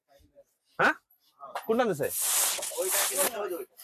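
A voice: a brief call about a second in, then talking from about two seconds in, with a breathy hiss over it.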